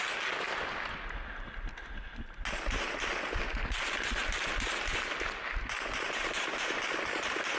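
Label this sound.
gunfire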